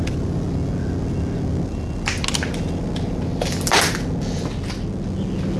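A steady low hum with a few faint clicks, then one sharp crunching knock about three and a half seconds in.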